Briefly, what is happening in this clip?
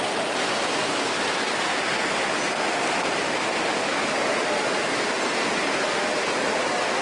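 Steady, even rushing noise, like running water or moving air, with a few brief clicks.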